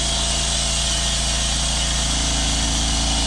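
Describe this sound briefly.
Portable band sawmill's engine running steadily.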